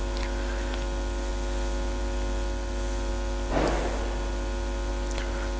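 Steady electrical mains hum throughout, with a brief scraping rustle about four seconds in as the stainless steel electric kettle is set onto its power base.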